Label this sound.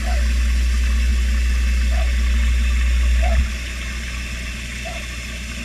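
hum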